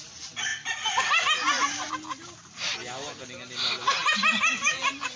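A man laughing in two fits, about half a second in and again about three and a half seconds in, each a rapid run of high-pitched pulses.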